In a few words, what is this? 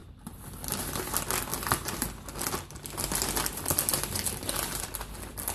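plastic bag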